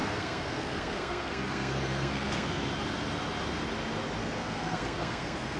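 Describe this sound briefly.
Steady city street traffic noise from passing cars.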